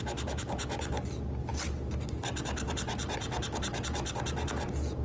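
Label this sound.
scratch-off ticket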